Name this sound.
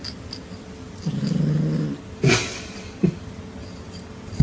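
cat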